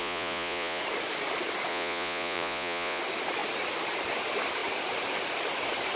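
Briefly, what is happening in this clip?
Waterfall and rocky stream: a loud, steady rush of water falling and running over boulders.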